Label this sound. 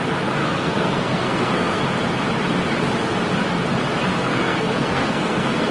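car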